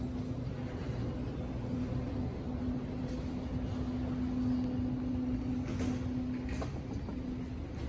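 Steady mechanical hum over a low rumble, with a few light knocks about three-quarters of the way through.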